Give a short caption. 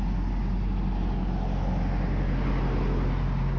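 Steady highway traffic noise with a heavy low rumble.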